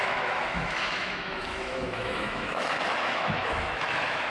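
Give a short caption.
Ice hockey play in an indoor rink: skate blades scraping and carving the ice.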